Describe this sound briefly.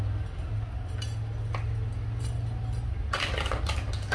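Tarot deck being shuffled by hand. A few light card clicks and taps.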